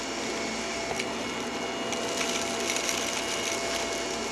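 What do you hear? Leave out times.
Shark upright vacuum cleaner running steadily as it is pushed back and forth over carpet, sucking up scattered small debris.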